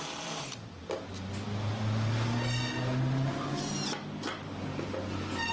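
Cordless drill running in several bursts, boring a pilot hole and then driving a screw through a wooden leg into a pine tabletop. The motor's pitch shifts as it loads up in the wood, with a sharp click in between.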